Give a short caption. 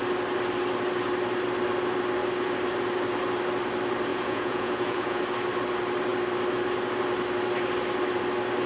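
GE GTW465 belt-drive top-load washer at full high-speed spin: a steady motor-and-basket whine over a rush of air from the spinning tub. It runs evenly with no knocking or banging, the sign of a balanced load and sound suspension.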